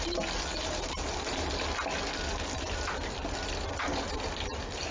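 Oil sizzling steadily as dried chiles de árbol and a garlic clove fry in a small enamel saucepan, with a few sharp ticks spread through it.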